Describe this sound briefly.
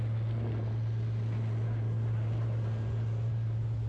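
100 hp Suzuki four-stroke outboard running at a steady cruise: a constant low drone under the rush of water and wind as the boat moves.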